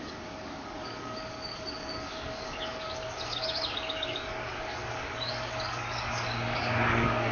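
Songbirds chirping in short trills over a steady drone. The drone swells toward the end as a propeller aircraft comes nearer.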